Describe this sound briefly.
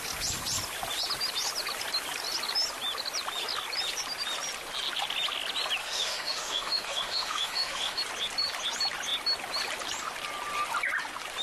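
Many small birds chirping over a steady rush of running water, with a few louder, lower whistled calls.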